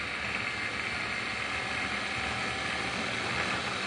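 SilverCrest 600 W hand blender running on its mini-chopper attachment, mincing chunks of onion and carrot: a steady high motor whir.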